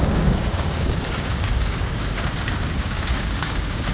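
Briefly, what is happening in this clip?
Steady patter like rain, with many small ticks.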